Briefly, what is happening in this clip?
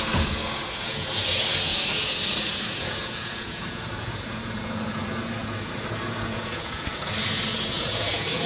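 N scale model train running along its track, a faint steady hum with swells of hiss as it passes, and a few light clicks.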